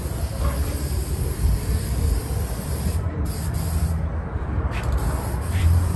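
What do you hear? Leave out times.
Aerosol spray paint can hissing in bursts with short pauses as silver paint is sprayed on the final coat.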